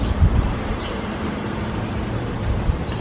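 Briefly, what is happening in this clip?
Male blue rock thrush singing from a distance.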